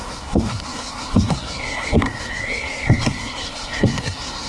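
Slow footsteps, about one knock a second, on a hard floor, with a faint high whistling tone in the middle.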